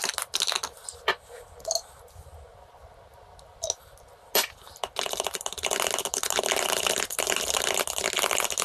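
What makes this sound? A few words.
fork stirring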